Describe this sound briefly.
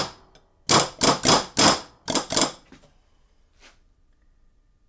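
Pneumatic air hammer with a chisel bit rattling against a dirt bike's lower steering stem bearing in short trigger bursts, driving the tapered bearing off the stem little by little. The blasts come in three groups.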